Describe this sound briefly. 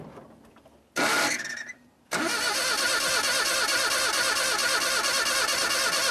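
A thump and a short burst of noise.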